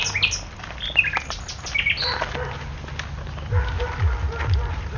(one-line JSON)
{"title": "via San Carlo, Poglianasca Arluno (Milan), usignolo, cascina Poglianasca", "date": "2011-06-19 16:14:00", "description": "Usignolo alla cascina Poglianasca", "latitude": "45.52", "longitude": "8.96", "altitude": "165", "timezone": "Europe/Rome"}